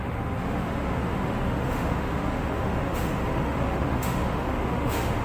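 State Railway of Thailand passenger carriages rolling slowly along the platform: a steady low rumble with a faint hum, broken by four short high hisses about a second apart.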